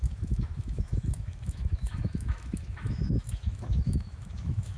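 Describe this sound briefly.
Hoofbeats of a young mustang cantering under a rider on soft arena sand: dull low thuds in a running rhythm.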